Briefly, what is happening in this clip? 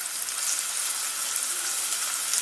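Bombay duck (bombil) fish pieces frying in hot oil in a pan: a steady sizzle with scattered crackles and pops, growing slowly louder.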